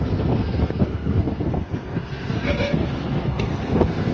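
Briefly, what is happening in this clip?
Traffic noise from inside a moving vehicle on a wet road, with rumbling wind on the microphone.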